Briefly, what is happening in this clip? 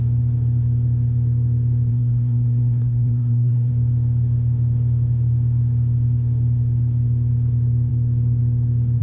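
ATR 72-600's Pratt & Whitney PW127 turboprop and propeller droning steadily at climb power just after takeoff, heard inside the cabin beside the engine. A deep, even hum with a fainter higher hum above it, no change in pitch.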